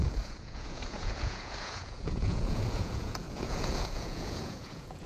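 Skis scraping and hissing over packed groomed snow, swelling and easing with each turn, with wind rushing over the microphone.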